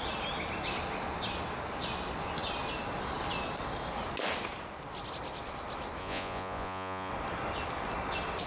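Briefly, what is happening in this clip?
Birds singing in woodland.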